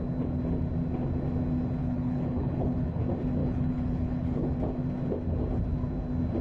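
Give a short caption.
Running noise of a Sangi Railway Hokusei Line narrow-gauge (762 mm) electric train heard from inside the carriage: a steady hum over a rumble, with the wheels clattering and knocking on the track.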